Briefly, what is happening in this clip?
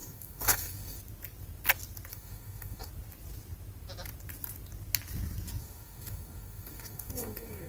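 Southern red-billed hornbills pecking at seed on a tree stump: scattered sharp taps and crunches of their bills striking the wood and grain, a dozen or so at irregular intervals over a faint background.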